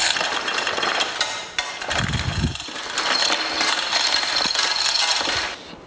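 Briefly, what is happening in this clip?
Cast iron planer cross head being slid back and forth on an inked granite surface plate: a steady grating rub.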